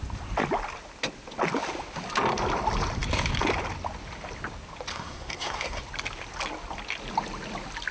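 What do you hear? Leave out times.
Irregular splashing and water slapping against the side of a small aluminium boat as a hooked trout is played and drawn into a landing net.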